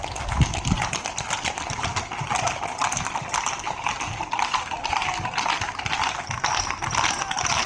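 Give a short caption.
Many horses' hooves clopping on an asphalt road in a dense, continuous clatter as a large group of riders passes.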